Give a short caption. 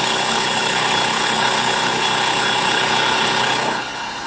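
Vertical milling machine cutting an aluminium block: a steady, high whine of many tones from the cutter in the cut.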